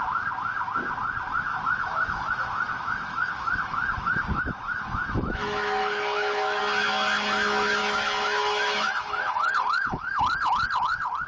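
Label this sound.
siren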